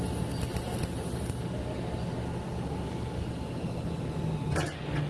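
Dual-shield flux-cored arc welding crackling and hissing, stopping about one and a half seconds in, then a steady shop drone with a sharp clink near the end.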